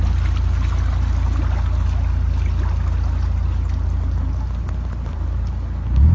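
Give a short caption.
Narrowboat's diesel engine running steadily at low revs, with water churning in the lock.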